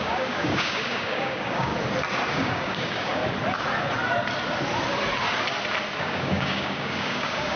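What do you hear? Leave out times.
Ice hockey game in play: several sharp knocks of sticks and puck scattered through a steady rink noise, with indistinct shouting voices.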